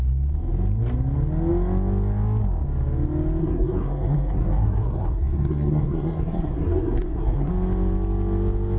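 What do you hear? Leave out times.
2015 Mini John Cooper Works' turbocharged 2.0-litre four-cylinder engine heard from inside the cabin, accelerating flat out from a standstill.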